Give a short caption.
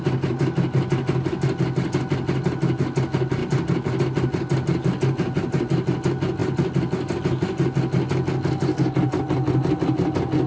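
CNY portable embroidery machine stitching a design: a steady, rapid, even needle clatter over the hum of its motor, running normally as a test after servicing.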